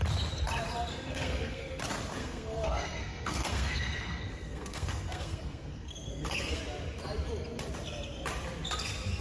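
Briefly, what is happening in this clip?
Badminton rackets striking shuttlecocks: a series of sharp smacks at irregular intervals.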